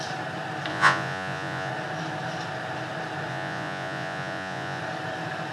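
Steady machine hum, broken once a little over half a second in by a single sharp tap of a knife on the board as the rolled dough is cut.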